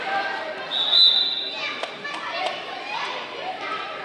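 Players' and spectators' voices echoing in a gymnasium, with a referee's whistle blown once, a steady shrill tone, about a second in. A few sharp knocks of the volleyball bouncing on the hard floor follow.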